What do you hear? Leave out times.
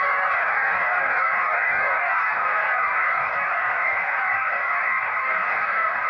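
HO scale model train running on its track: a steady whine from the locomotive's small electric motor and gearing.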